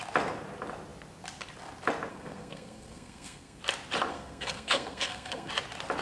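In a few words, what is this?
motorcycle parts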